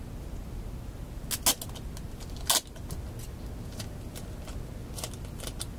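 A roll of tape being handled and peeled: scattered light clicks and crackles, with two louder short rasps about one and a half and two and a half seconds in.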